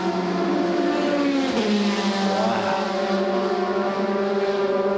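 Race car engine running at steady high revs, its pitch dropping a step about two seconds in.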